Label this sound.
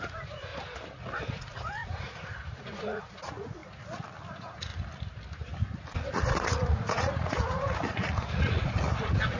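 crowd shouting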